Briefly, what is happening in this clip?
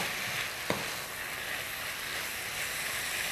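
Chopped kimchi and canned tuna sizzling in a hot frying pan as a wooden spatula stirs them.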